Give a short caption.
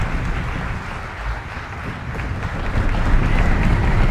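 Concert audience applauding, the clapping swelling and easing in waves, with a few short high whistles cutting through.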